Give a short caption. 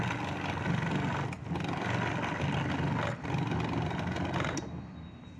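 Homemade flour grinder driven by an electric fan motor, running steadily with a whirring hum as it grinds rice into flour.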